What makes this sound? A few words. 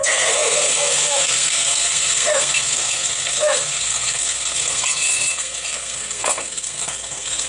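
frying food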